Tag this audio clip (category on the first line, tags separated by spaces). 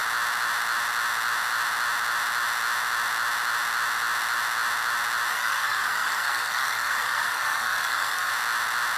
Sound effects > Other mechanisms, engines, machines
IDM Industry Working Machinery